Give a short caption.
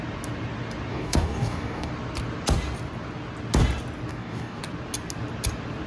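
A knife cracking a cooked crab's shell and claws on a plastic cutting board: about a dozen sharp knocks and cracks at irregular intervals, a few with a short metallic clink, over a steady low hum.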